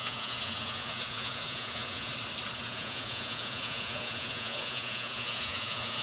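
Food frying in the non-stick pot of a Dreepor electric multi-cooker: a steady sizzling hiss.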